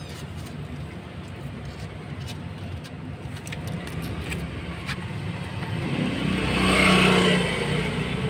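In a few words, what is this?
kitten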